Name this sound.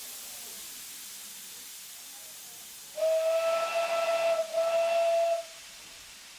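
steam whistle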